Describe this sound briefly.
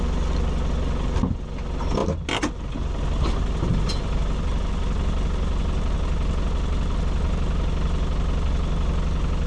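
Off-road vehicle's engine idling steadily while the vehicle stands still.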